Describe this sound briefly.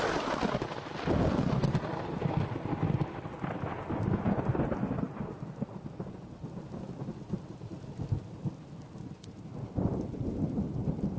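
Thunderstorm sound: rolling rumbles of thunder over a steady hiss like rain.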